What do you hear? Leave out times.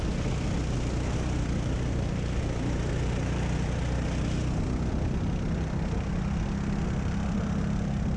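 Go-kart engine running hard at racing speed, heard on board the kart itself, its note shifting slightly as it accelerates and slows through the turns.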